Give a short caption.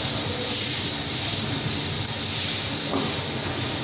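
Shredded cabbage and grated carrot sizzling in oil in a frying pan as they are stir-fried with a metal spatula.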